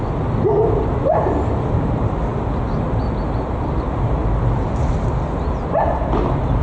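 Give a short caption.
A dog barking a few times, short barks coming in small clusters at irregular intervals, over a steady low background rumble.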